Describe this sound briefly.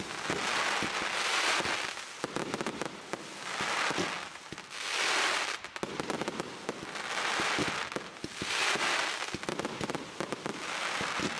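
Aerial fireworks display.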